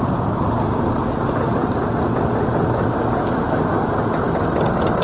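Engines of vintage farm tractors running steadily at low speed as they drive slowly past.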